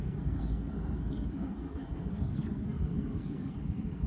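Low, steady rumble of fighter jets flying far overhead, with faint bird chirps above it.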